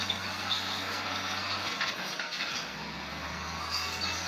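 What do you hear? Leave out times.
Crawler bulldozer working: the engine running under a steady din of steel tracks squealing and grinding.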